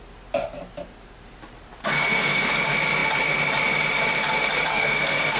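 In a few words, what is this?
food processor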